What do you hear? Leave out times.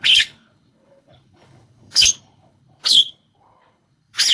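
Javan myna calling.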